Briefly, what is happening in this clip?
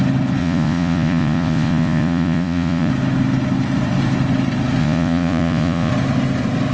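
New Holland TX32 combine harvester at work in a grain crop.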